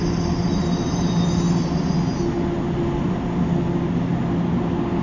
富里村, Fuli Township - Near a small station
Near a small station, Traffic Sound, Train arrival and departure, Very hot weather
Zoom H2n MS+ XY
Hualien County, Taiwan